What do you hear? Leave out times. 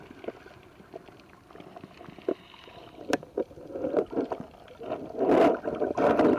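Water sloshing and gurgling against a camera held at and below the surface, with loud surges of rushing, splashing water.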